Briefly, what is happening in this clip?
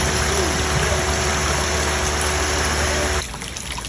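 Cooling water from boats' marine air-conditioning discharge outlets pouring from the hull and splashing into the water below, in a run of short clips.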